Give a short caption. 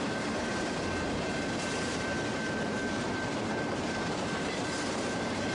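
Empty intermodal well cars of a BNSF freight train rolling past close by: a steady, loud rolling noise of steel wheels on the rails, with a thin high steady ringing tone over it.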